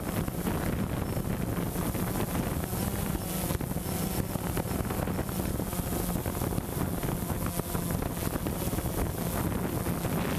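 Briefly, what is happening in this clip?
DJI Phantom 2 quadcopter's four electric motors and propellers buzzing in flight, a steady hum whose pitch wavers a little, with wind rushing over the onboard microphone.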